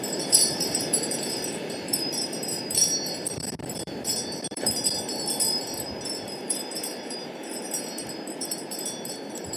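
Wind chimes tinkling irregularly in a strong wind, with bright high notes that come and go, over a steady rush of wind.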